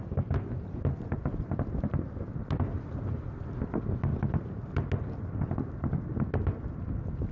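Fireworks display: many aerial shells bursting in rapid succession, irregular bangs several a second over a continuous low rumble.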